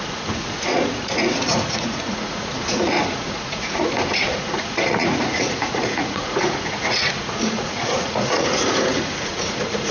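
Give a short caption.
Irregular metal clicks, taps and rattles of a wire-mesh live-catch mouse trap being handled and set: the spring-loaded door wire pulled back and hooked onto the trigger.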